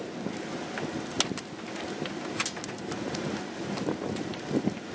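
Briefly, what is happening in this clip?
Wind rushing on the microphone, with a handful of scattered sharp taps.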